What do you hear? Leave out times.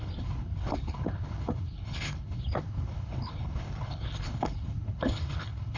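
Wooden rolling pin rolling out bread dough on a floured wooden board, giving many sharp wooden clicks and knocks in irregular runs with short pauses.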